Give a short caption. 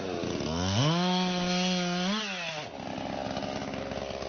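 Gas chainsaws cutting fallen tree trunks: one saw revs high, its pitch sinking and steadying as the chain works through the wood.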